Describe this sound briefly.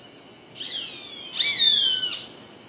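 Roadside hawk calling.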